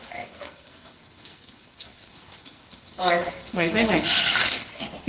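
Mostly a quiet room with a few faint short sounds, then, about three and a half seconds in, a person's voice in a drawn-out, wavering tone for about a second and a half.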